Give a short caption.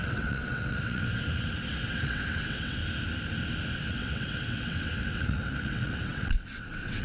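Can-Am Outlander 400 ATV riding at a steady speed on a gravel track: the engine and drive hold a steady note over a low rumble of tyres and wind.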